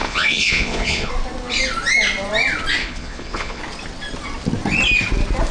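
Japanese macaques calling: a string of short, high squeaks and arched coo calls, several of them overlapping.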